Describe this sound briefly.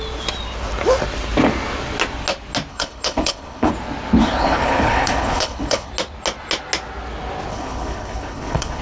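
Mallet tapping on a Bosch starter motor's housing to seat its parts during reassembly.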